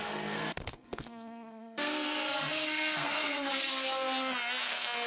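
Rally car engines running hard at high revs, with a few sharp knocks about half a second in. After a sudden switch to another car's engine, the revs hold steady and then drop near the end as the driver lifts off.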